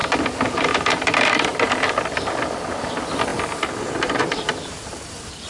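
A bonsai turntable being turned by hand, rattling and clicking as the potted tree rotates on it. It is loudest about a half to one and a half seconds in, then fainter.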